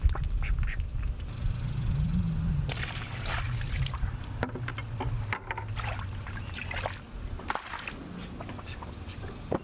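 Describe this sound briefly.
Domestic ducks quacking and dabbling for bugs in the wet mud where their water container was just dumped.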